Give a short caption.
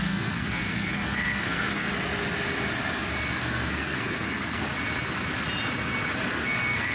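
Heavily loaded goods truck running slowly with a low engine rumble.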